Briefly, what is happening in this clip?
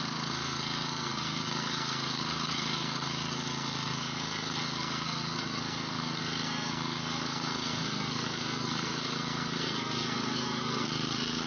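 Vari two-wheel walking tractor's engine running steadily while it pulls a tine cultivator through loose garden soil, growing louder as the machine comes closer.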